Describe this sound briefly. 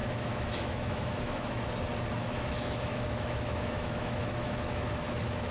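Steady mechanical drone with a constant mid-pitched whine from a machine running in the shop, with a few faint ticks.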